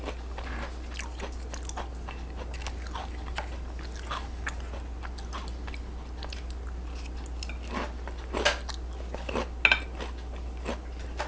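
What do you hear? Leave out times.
A person chewing and biting food close to the microphone.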